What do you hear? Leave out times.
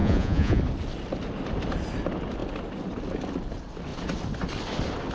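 Wind buffeting the microphone over the steady tyre rumble of an electric mountain bike freewheeling downhill on an off-road track.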